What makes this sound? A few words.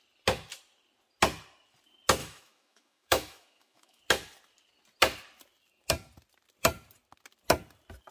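wood chopping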